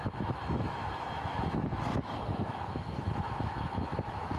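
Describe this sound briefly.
Wind rushing over a handlebar-mounted action camera's microphone as a road bike rolls along at speed, with road and tyre rumble underneath.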